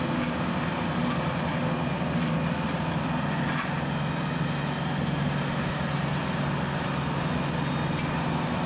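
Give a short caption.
Compact tractor's diesel engine running steadily under load, driving a PTO-powered forest mulcher whose hammer rotor is shredding brush and ground cover in a loud, even noise.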